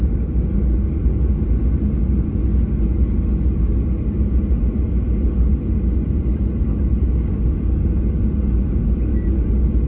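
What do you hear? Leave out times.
Cabin noise of a KLM Boeing 737-700 taxiing after landing: a steady low rumble from its CFM56-7B engines at idle and the wheels rolling over the taxiway, heard from a window seat over the wing.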